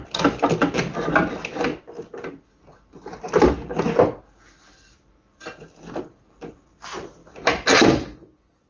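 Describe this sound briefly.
Parts of an electric-car battery charger being handled and fitted during reassembly: irregular knocks, clatter and scraping.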